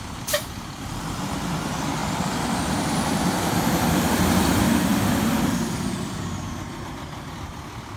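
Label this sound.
fire engine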